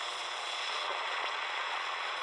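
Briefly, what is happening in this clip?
Steady shortwave static and hiss from a Redsun RP300 portable receiver's speaker as it is tuned between stations on the 49-meter band. The owner puts this band noise down to FM stations from the city breaking through the receiver.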